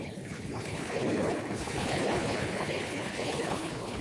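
Small surf waves breaking and washing up a sandy beach, swelling louder from about half a second in, with wind buffeting the microphone.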